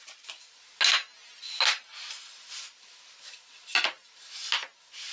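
A wooden stick and an MDF push jig being handled and set down on a router table: four sharp wooden knocks, a pair about half a second in and another pair about three and a half seconds in, with a soft scrape of wood sliding near the end.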